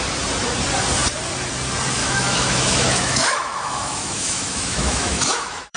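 Steady rushing hiss, like compressed air from a workshop air line, with a low hum beneath; it dips briefly about three seconds in.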